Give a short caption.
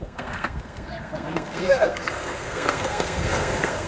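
Skateboard wheels rolling on concrete.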